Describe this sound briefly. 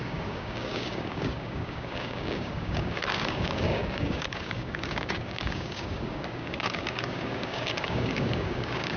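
Strong sea wind buffeting the microphone, rising into irregular loud gusts over a steady rushing background.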